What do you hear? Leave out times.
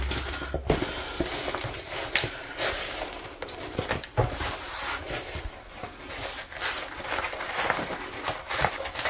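Crinkling and rustling of a large diamond painting canvas, plastic film over its adhesive, being handled and rolled the wrong way to flatten it, with scattered light taps and clicks throughout.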